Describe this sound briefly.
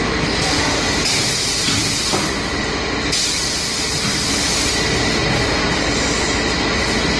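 French fry paper cup forming machine running steadily.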